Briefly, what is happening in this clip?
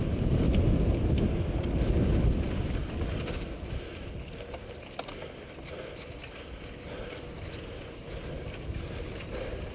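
Wind rumbling over the microphone of a camera moving along with a mountain bike on a dirt track, with a few faint rattles.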